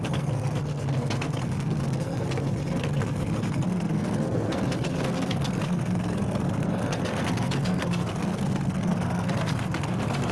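Car engine running loud and being revved, its pitch rising several times over a steady low drone, with sharp crackles throughout.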